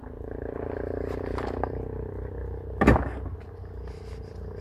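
A person's weight and feet on a boat's hull as they climb out over it: rubbing and small knocks, with one loud thump about three seconds in.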